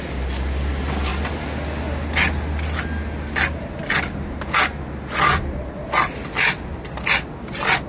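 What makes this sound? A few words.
plastering trowel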